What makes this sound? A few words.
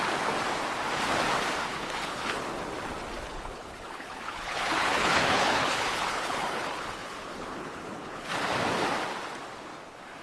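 ocean waves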